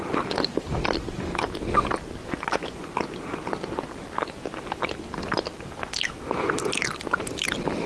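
A cat grooming itself close to the microphone: irregular wet licking and nibbling clicks at its fur and paw, a little busier in the second half.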